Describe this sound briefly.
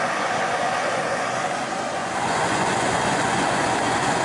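Propane hand torch burning with a steady hiss as its flame heats a steel Allen wrench held in vise grips.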